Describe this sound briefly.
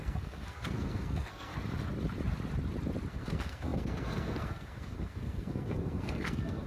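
Wind buffeting the microphone in a gusty low rumble over the sea, with faint voices in the background.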